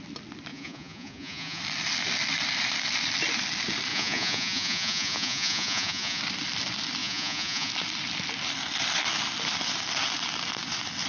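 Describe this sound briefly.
Onion pieces frying in a drop of oil on a hot tawa over a wood fire, sizzling while a wooden spatula stirs and scrapes them.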